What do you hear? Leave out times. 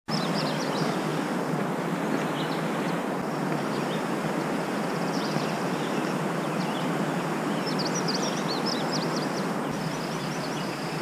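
Birds chirping now and then over a steady rushing background.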